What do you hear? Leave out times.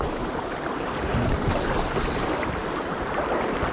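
Steady rush of river current, with a few faint clicks.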